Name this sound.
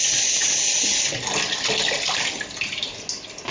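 water tap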